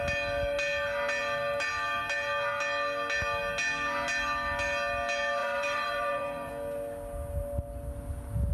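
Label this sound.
church bell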